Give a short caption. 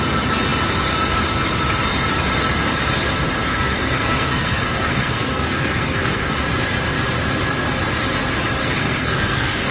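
A steady mechanical hum with hiss and several high whining tones that slowly shift in pitch, unchanging in level throughout.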